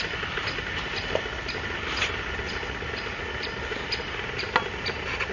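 Small wood cooking fire hissing steadily under bread toasting on a metal grate, with a few sharp crackles and pops. A faint high tick repeats about twice a second.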